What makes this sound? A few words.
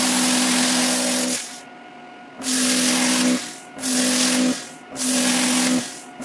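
plasma cutter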